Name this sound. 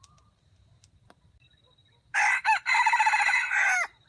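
rooster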